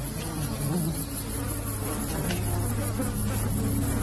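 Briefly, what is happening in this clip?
Flies buzzing steadily.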